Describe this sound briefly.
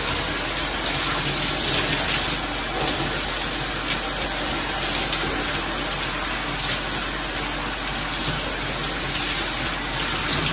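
Shower spray running steadily onto hair and skin as shampoo lather is rinsed out.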